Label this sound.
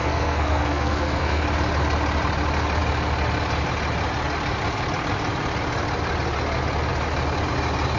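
truck engine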